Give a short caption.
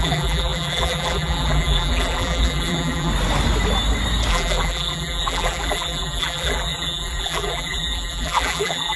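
A steady chorus of night insects chirring over water.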